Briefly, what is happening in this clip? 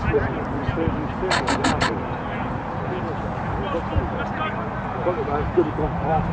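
Distant voices of players and spectators calling across an open field.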